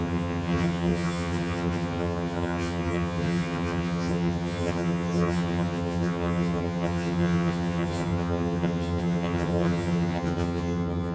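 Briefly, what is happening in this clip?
1911 Huntington Standard streetcar No. 665 running along the track, heard from the operator's platform: wheels clicking and clacking over the rails over a continuous rumble and rattle of the car.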